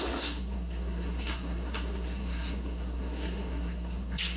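Mouth sounds of eating king crab meat: a wet slurping bite at the start, then chewing with soft mouth clicks, and a sharp smack near the end, over a steady low hum.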